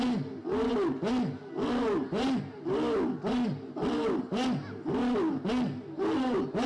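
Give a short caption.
Loud rhythmic chanting by male voices through a PA system.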